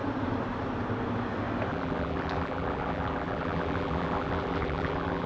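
Steady outdoor background noise: a low rumble and hiss with a faint hum underneath and no distinct event.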